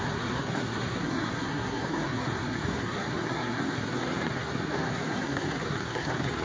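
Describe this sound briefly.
Small stationary engine running steadily and loudly, without a break.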